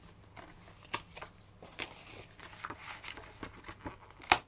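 Plastic wrapping on a steelbook case crinkling and rustling as it is peeled and handled, with scattered light clicks and one sharp click about four and a half seconds in.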